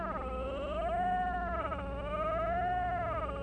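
A siren-like wailing tone that rises and falls slowly in pitch, one swell about every second and a half.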